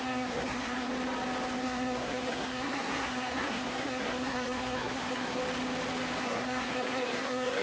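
Nova Bus standing at the stop with its engine idling and its rooftop air-conditioning unit running: a steady, loud hum with a constant low drone.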